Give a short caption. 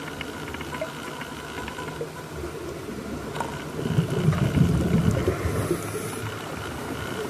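Underwater sound: a steady hiss with four swells of rumbling bubbles, the sound of a scuba diver exhaling through a regulator.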